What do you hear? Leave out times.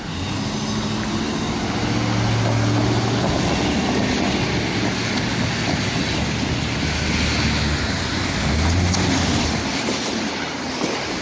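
Exo bilevel commuter train rolling past on the rails, with a steady high wheel squeal.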